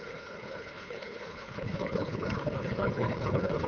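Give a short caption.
Scuba diver's regulator heard underwater: a steady watery gurgling rush with three louder bursts of exhaled bubbles.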